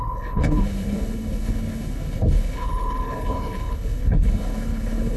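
Jeep Grand Cherokee WJ's newly replaced rear wiper motor running on test, sweeping the blade across the lift glass. It gives a steady motor hum with a low knock about every two seconds.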